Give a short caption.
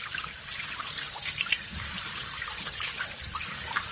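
Tap water running steadily into a sink, with small splashes as hands scoop water to rinse shaving lather off a face.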